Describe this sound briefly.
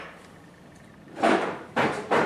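Parts of a stripped-down rotary hammer being handled and set down on a workbench.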